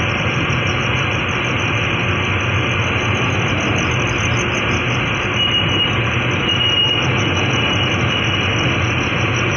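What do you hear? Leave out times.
Crickets trilling steadily over the low, even running noise of a slow-moving train.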